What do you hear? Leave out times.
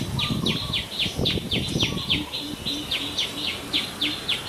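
Insects chirring in a fast, even pulse, with scattered bird chirps over it and irregular low rustling that is stronger in the first two-thirds.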